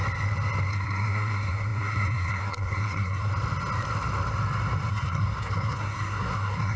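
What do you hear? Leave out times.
Sped-up ride sound from an electric bike: steady wind rush on the microphone, with a whine from the hub motor that rises and falls in pitch as the speed changes.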